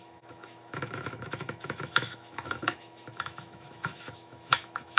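Kitchen knife chopping vegetables on a wooden cutting board: a quick run of taps, then a few sharper single knocks of the blade striking the board.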